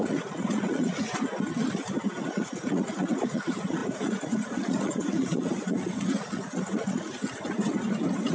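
Running noise aboard a motorboat under way: an outboard engine mixed with wind buffeting the microphone and water slapping the hull, steady and fluttering throughout.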